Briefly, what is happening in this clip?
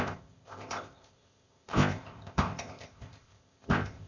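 Barn door being worked open and shut over and over.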